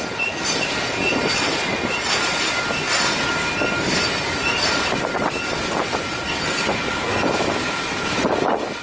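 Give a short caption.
Freight train rolling past on the rails, its wheels giving a steady high squeal over the clatter of the cars.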